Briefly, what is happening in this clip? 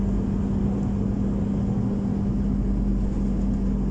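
Scania OmniCity city bus running, heard from inside the passenger cabin: a steady low engine hum over a rumble.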